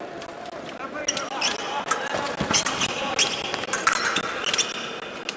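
Épée fencing footwork: shoes squeaking and stamping on the piste, with sharp clicks of blade contact, during a short exchange.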